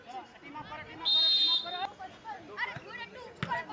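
Pitch-side sound of a football match: several voices calling out across the field, and a short, shrill referee's whistle blast of about half a second a little over a second in. Near the end comes one sharp thud of a football being kicked.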